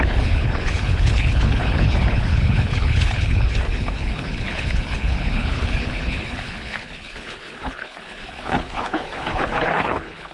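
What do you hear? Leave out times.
Wind rushes over the microphone of a mountain bike ride on a dirt trail, along with the noise of the tyres and knocks and rattles from the bike over rough ground.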